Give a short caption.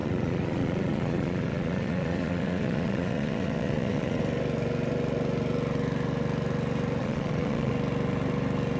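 Mountfield SP414 rotary lawnmower's Mountfield RS100 single-cylinder four-stroke engine running at a steady speed, freshly serviced and back in running order after being a non-runner.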